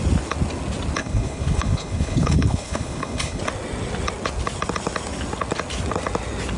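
Footsteps on pavement while walking, heard as irregular light taps and clicks, with a brief low thump about two seconds in.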